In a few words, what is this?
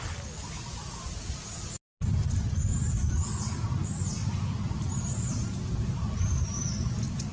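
monkey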